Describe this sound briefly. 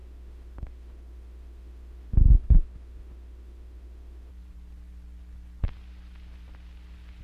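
Steady low hum from a 16mm film's optical soundtrack running over blank leader.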